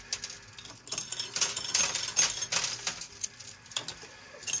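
Coin pusher machine: tokens clinking and clattering as they drop onto the shelf and are shoved along by the pusher, dense irregular clicks over the machine's steady low hum.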